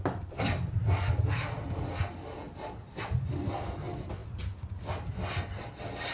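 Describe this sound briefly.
Infill smoothing plane cutting shavings from the edge of a board in repeated strokes, a rasping hiss of the iron through the wood.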